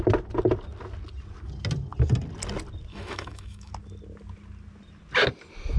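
Handling noise on a fiberglass boat deck while a landed redfish is dealt with: scattered light knocks and clatters, one sharper knock about two-thirds of the way in, then a low rumble as the fish is lifted. A faint steady low hum runs underneath.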